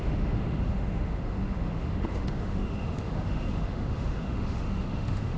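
Steady low rumble of road traffic passing on the overpass, with a few faint clicks.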